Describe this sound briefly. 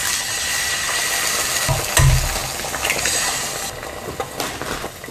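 Eggs sizzling as they are cracked into hot ghee in a frying pan.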